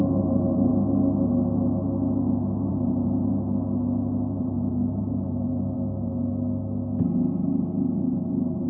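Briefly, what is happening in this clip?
Large planetary gongs rubbed and struck with a soft mallet, sustaining a dense, continuous low wash of overlapping ringing tones.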